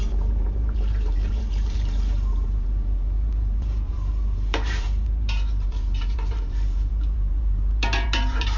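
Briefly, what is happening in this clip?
Metal spoon stirring drumstick curry in a stainless-steel pot, clinking against the pot a few times, over a steady low hum.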